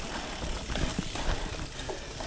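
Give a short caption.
Gravel bike ridden over a rough, muddy dirt trail, with a steady low rumble of tyre and riding noise and knocks from the bumps.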